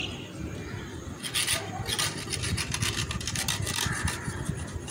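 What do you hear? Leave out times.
Long knife sliding through the slot of a stainless-steel cake layer slicer ring and sawing through sponge cake.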